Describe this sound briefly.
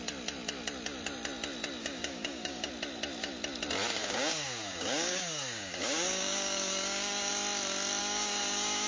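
Husqvarna 545 AutoTune two-stroke chainsaw running off the wood: idling.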